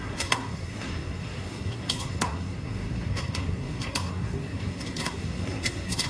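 Wire-stranding machine running with a steady low hum, with irregular sharp metallic clinks as an adjustable wrench is fitted to and worked on the steel die holder at the machine's head. The sound cuts off suddenly near the end.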